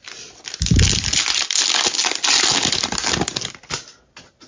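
A foil wrapper of a 2021 Panini Prizm Draft Picks trading card pack being torn open and crinkled by hand. The crackling starts about a second in and goes on for roughly three seconds, loudest near the start and again midway.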